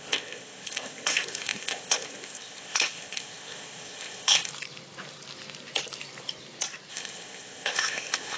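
Metal spoon mixing sliced raw beef in a ceramic bowl, clinking sharply against the bowl about eight times at irregular intervals, with soft wet mixing sounds between.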